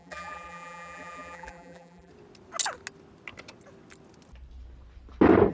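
Small electric drill motor on a drill press whining steadily for about a second, then stopping, followed by a few light clicks. Near the end, two loud knocks of steel press plates being handled on a workbench.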